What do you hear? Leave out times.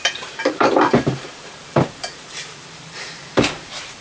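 Metal clunks and clatter as a separated steel car tailshaft section and a hammer are handled and laid on a workbench.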